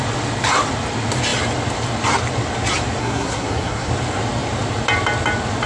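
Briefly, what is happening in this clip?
Kitchen cooking clatter: pots, pans and utensils knocking and clinking at intervals, some clinks ringing briefly, over a steady low hum.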